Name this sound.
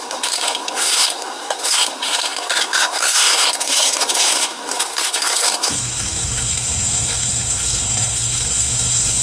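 rocks; fountain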